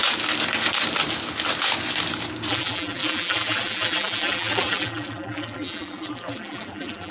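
Clear plastic packaging bag crinkling and rustling in quick bursts as it is pulled open and the folded item worked out. It dies down to quiet handling about two thirds of the way through.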